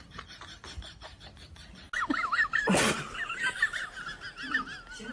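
A fast, even ticking for about two seconds, then a puppy whining in high, wavering squeals. One sharp, loud thump comes about three seconds in.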